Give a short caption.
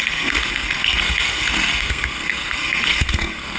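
Off-road motorcycle engine running at speed, mixed with rough wind buffeting on the microphone. Frequent irregular knocks come from the bike hitting bumps in the trail.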